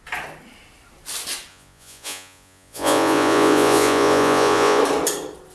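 A few metal clunks as the Milwaukee horizontal band saw's arm is handled and lowered. Then the saw's motor and blade run loudly for about two and a half seconds and wind down, as the arm reaches the bottom of its stroke and the automatic shutoff bar trips the switch.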